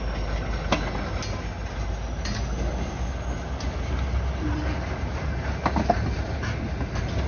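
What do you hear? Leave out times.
Railroad tank cars rolling slowly past during yard switching, their steel wheels squealing thinly on the rails. There are sharp bangs of couplers and slack a few times.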